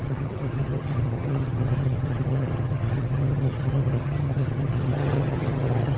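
Airport express tram running at speed, heard from inside the car: a steady low hum over even rolling noise.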